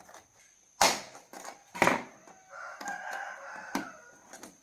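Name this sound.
rooster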